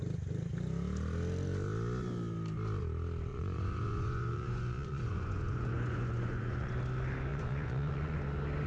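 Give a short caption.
Small dirt bike engine running as the bike is ridden.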